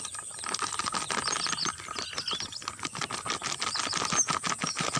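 Rapid, irregular crackling and ticking of a thin plastic flour packet being squeezed and shaken as wheat flour is poured out of it.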